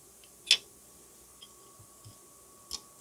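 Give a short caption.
Plastic parts of a model car kit's interior tub and seats clicking and tapping as they are handled and fitted.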